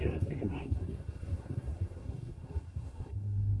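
Wind buffeting the microphone, a steady low rumble, with a brief faint voice near the start.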